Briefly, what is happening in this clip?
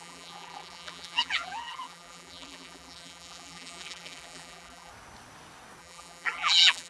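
Two cat calls.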